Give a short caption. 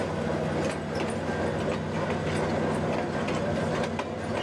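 Diesel locomotive engine running steadily as the locomotive moves, heard up close from its front platform.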